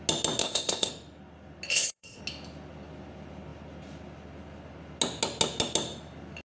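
A metal spoon tapping rapidly against the rim of an aluminium cooking pot to knock off ginger-garlic paste: two bursts of quick clinks about a second long, with a shorter one about one and a half seconds in.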